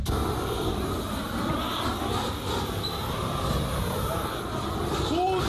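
Handheld flamethrower lit with a sudden burst, then burning with a steady, loud rush of flame. Voices and a laugh come in near the end.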